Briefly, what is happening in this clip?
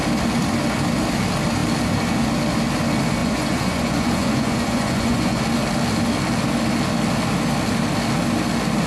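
Sonofresco fluid-bed coffee roaster running steadily, its hot-air blower churning green coffee beans in the roasting chamber. It is early in the roast: the beans are still pale and no cracks are heard.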